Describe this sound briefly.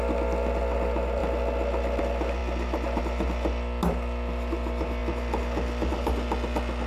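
Rocket Premium Plus espresso machine's vibratory pump humming steadily while it pulls a double espresso shot.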